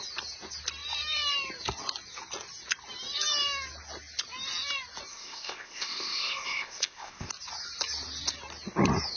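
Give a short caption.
Close-up eating sounds, chewing and sharp clicks.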